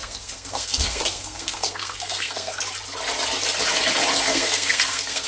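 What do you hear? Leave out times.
Water running in a thin stream from above and splashing over a child's head and shoulders during a bath.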